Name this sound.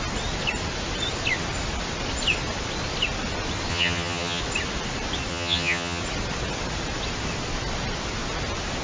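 bird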